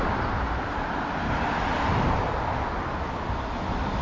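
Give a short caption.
City street traffic: cars and other motor vehicles driving past on a busy road, a continuous wash of engine and tyre noise that swells and fades as several vehicles pass.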